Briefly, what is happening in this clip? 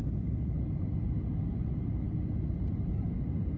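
Jet airliner cabin noise heard inside the cabin: a steady low rumble of engines and airflow, with a faint steady high whine.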